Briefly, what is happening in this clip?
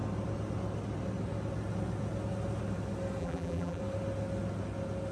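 New Holland 3630 three-cylinder diesel tractor engine running steadily under load while pulling a straw reaper through stubble, with a steady mechanical whine above the engine note.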